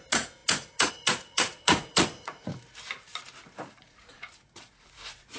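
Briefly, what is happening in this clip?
Hammer blows driving the swingarm pivot tube of a 200–250 cc ATV through its newly fitted bushings.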